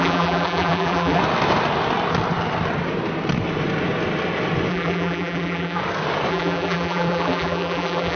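Continuous rumble and dense crackling of a fireworks market going up in a chain of explosions, heard from inside a car with its steady low hum underneath.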